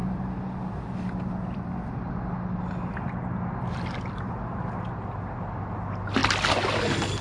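Small hooked fish splashing and thrashing at the surface beside a kayak, a brief splash about three and a half seconds in and a longer, louder flurry near the end, over a steady low hum.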